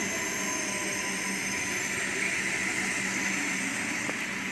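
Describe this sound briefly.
Adelaide Metro Comeng 3000-class diesel railcars running in along the platform: a steady diesel engine hum over the noise of wheels on rails.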